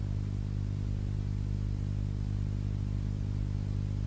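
A steady, loud low hum with a stack of overtones that does not change at all. It is typical of electrical hum in an old tape transfer.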